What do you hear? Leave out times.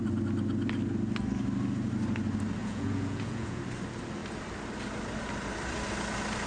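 A vehicle engine idling.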